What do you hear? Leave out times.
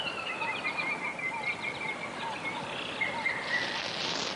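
Woodland birds calling: a long run of chirps sliding down in pitch, over repeated short chirps.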